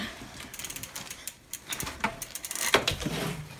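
Mountain bike's rear freewheel ratcheting in quick clicks as the bike rolls, with a few louder knocks from the bike, the loudest about two and a half seconds in.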